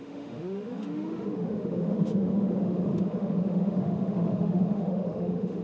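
Car engine and road noise heard from inside the cabin as the car pulls away and speeds up. The engine pitch rises about half a second in, then settles into a steady drone, with a few faint clicks.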